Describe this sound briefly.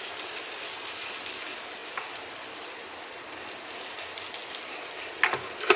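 Waffle batter sizzling on the hot plates of an open electric waffle maker, a steady hiss that slowly fades.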